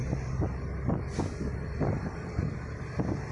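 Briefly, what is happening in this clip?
Engine and road noise from a moving vehicle.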